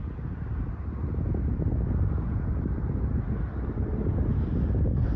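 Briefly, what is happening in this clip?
Wind buffeting the microphone: a gusting low rumble that swells and eases.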